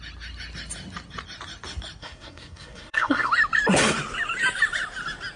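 Steady rapid ticking from a cat-shaped pendulum wall clock with a swinging tail. About three seconds in it gives way to a high, wavering whine from a small animal, broken by one short, loud burst of noise.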